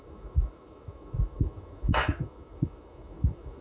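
Irregular, dull low thumps, about a dozen, with one brief scrape or clatter about two seconds in: handling bumps from a phone being moved.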